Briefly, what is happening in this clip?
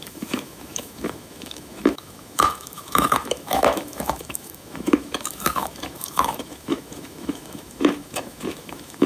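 Close-miked crunching bites into a chunk of grey clay, each bite a sharp crack, with softer grinding chewing in between at an irregular pace.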